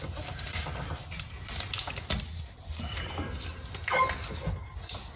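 Scattered light clicks and taps, unevenly spaced, as gloved hands and a ratchet on the tensioner work a stiff new serpentine belt onto the alternator pulley.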